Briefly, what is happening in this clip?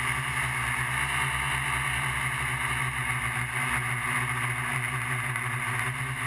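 MikroKopter QuadroKopter XL quadcopter's four electric motors and propellers buzzing steadily in flight, picked up by the GoPro mounted on it. The pitch shifts slightly a few times as the motors speed up and slow down.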